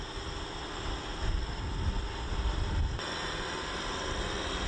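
Diesel engines of a Kubota M6040SU tractor stuck in deep mud and the Kubota combine harvester towing it by chain, both running under load with a deep rumble that surges unevenly. The sound changes abruptly about three seconds in.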